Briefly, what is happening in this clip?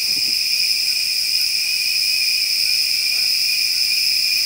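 Steady chorus of rainforest insects: an unbroken high trill sounding in two pitches at once.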